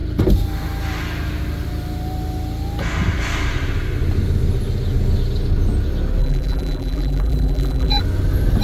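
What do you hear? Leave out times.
VW Caddy van driving, heard from inside the cabin: a steady low engine and road rumble.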